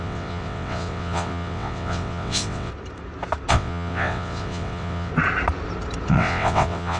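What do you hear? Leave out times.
Scattered metal clicks and clinks from steel locking pliers being worked and clamped onto a pistol lock to compress its spring.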